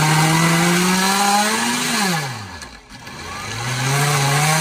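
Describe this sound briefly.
Oster Pro 1200 blender motor running in pulses on a jar of frozen strawberries and pineapple, the first stage of crushing the frozen fruit. Three runs are heard.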